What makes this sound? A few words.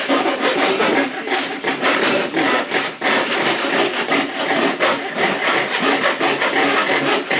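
hand saw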